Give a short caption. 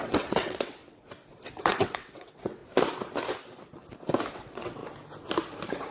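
Cardboard box being pried open by hand: the flap pulled up and the cardboard tearing, with irregular crackles and scrapes.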